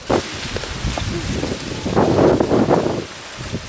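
Figs tipped from a plastic bucket into a plastic crate, starting with a sudden rattle. About two seconds in, a louder burst of rustling and knocking follows as fig-tree leaves and fruit are handled.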